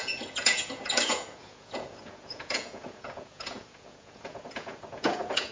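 Oxygen regulator being fitted onto an O2 cylinder: a string of light metal clicks and clinks, busiest in the first second or so, with a louder pair of knocks near the end.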